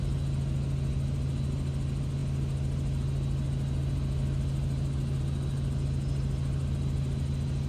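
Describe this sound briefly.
Helicopter engine and rotors running steadily: a loud, even drone with a faint high whine above it.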